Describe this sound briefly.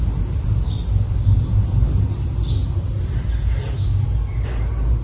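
Small birds chirping in the background, many short high chirps scattered throughout, over a steady low rumble.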